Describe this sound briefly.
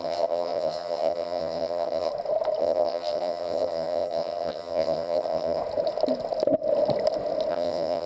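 Underwater noise picked up through a waterproof compact camera held below the surface: a steady, muffled rush of water with occasional gurgles and scattered faint clicks.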